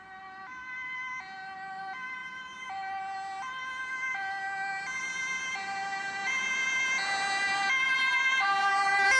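Dutch ambulance's two-tone siren alternating between a high and a low note, each held for under a second, growing steadily louder as it approaches. Near the end the ambulance passes close by with a rush of engine and tyre noise, and the siren's pitch drops as it goes past.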